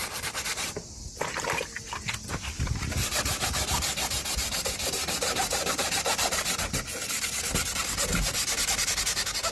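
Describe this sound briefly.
Hand wet-sanding of a scratched car body panel with fine 2000-grit waterproof sandpaper on a sanding block, levelling the scrape so no step is left before painting. The paper makes a steady, rapid back-and-forth rubbing hiss.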